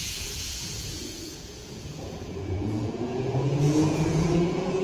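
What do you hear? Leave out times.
Metrowagonmash 81-series metro train pulling away from the platform.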